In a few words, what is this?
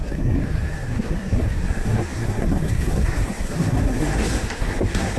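pickup truck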